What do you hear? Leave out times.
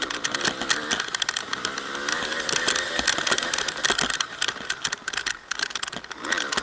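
Honda CR250 single-cylinder two-stroke dirt bike engine running, its pitch rising and falling again and again with the throttle, amid a lot of rattling and knocking.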